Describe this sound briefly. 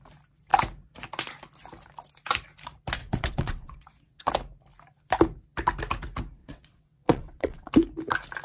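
Clear slime made with aloe soothing gel being stretched, folded and squeezed by hand.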